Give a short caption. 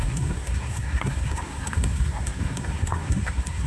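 Insects chirping.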